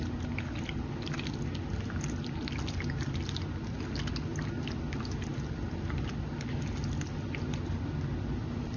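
Raw chicken pieces being mixed by hand in a yogurt, spice and oil marinade: soft wet squelching with many small irregular sticky clicks, over a steady low hum.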